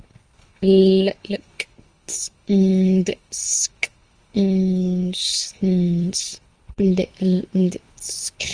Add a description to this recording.
El cuestionamiento y el secuestro del lenguaje son los temas que se abordan a través de la instalación de esta Deads Drops de sonido. Entre la ciudad de Rennes y Barcelona los archivos sonoros contenidos en estas Dead Drops constituyen un medio de comunicación mediante el uso de un lenguaje abstracto, incluso de un nuevo lenguaje, como Isidore Isou en su obra «tratado de valiente y de eternidad» O Guy Debord explorando el secuestro cerca de los letristas. En la dead drop se encuentra la elocución de las consonantes de la descripción del proyecto. Esto lleva a una discusión entre las dos ciudades mediante un diálogo de puesta en abismo a la sonoridad absurda que apela a la noción de repetición y de absurdo.